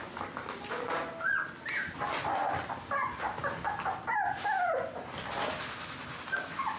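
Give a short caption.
Five-week-old mini Swiss Mountain Doodle puppies whining and yipping.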